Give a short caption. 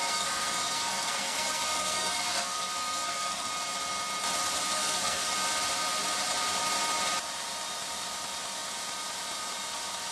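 Sandblasting cabinet in use: the steady hiss of the air-driven blast gun throwing abrasive, with a motor hum underneath. The sound shifts in level and tone at several cuts.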